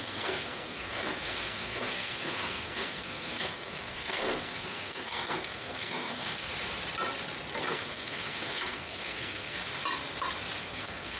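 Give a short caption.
Fried rice sizzling loudly in a hot metal wok.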